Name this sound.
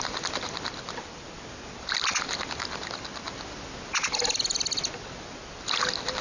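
bathing bird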